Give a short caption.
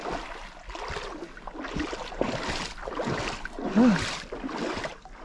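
Rubber boots wading through water-filled holes in a track, splashing and sloshing with each step in a steady walking rhythm.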